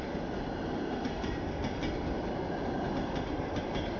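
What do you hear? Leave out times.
A long passenger train's coaches rolling past close by, wheels clattering over the rail joints in a steady stream.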